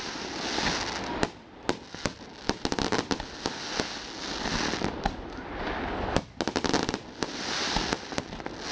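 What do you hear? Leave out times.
Fireworks display: many sharp bangs of bursting shells in quick succession, mixed with crackling, with a few short lulls between volleys.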